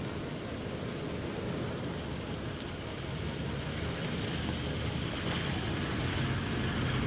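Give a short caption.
Four-wheel-drive vehicle driving on a dirt track: a steady low engine drone under road and tyre noise.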